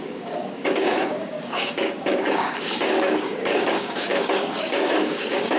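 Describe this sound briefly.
A spatula scraping and knocking against a metal kadai in quick, irregular strokes as roasted besan is stirred into sugar syrup.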